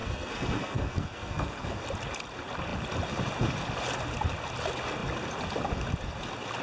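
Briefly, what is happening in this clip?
Rushing whitewater of a creek riffle churning around an aluminum canoe as it runs through, a steady loud wash. Wind buffets the microphone with uneven low rumbles.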